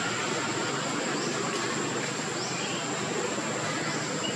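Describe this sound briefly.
Forest ambience: a steady high insect drone over a low hiss.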